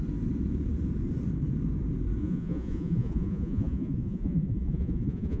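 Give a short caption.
Steady wind buffeting the microphone, mixed with a low rumble of road traffic.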